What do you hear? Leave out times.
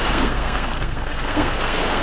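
Kazmi X9 tent fabric rustling and swishing in repeated surges as the tent is hoisted on its crossed poles.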